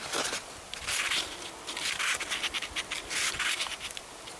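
Pages of a printed book being flipped through by hand: a handful of short, irregular papery rustles.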